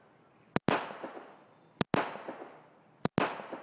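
Unsuppressed semi-automatic pistol firing reloaded rounds: three shots about 1.3 seconds apart, each a sharp crack followed by a fading echo.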